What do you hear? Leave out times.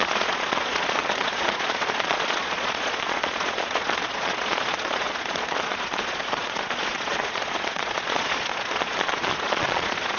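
Steady rain, a dense spatter of drops falling on a camping tarp without letting up.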